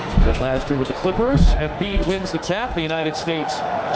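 A basketball being dribbled on a hardwood court, a series of short bounces, under a broadcast commentator's voice.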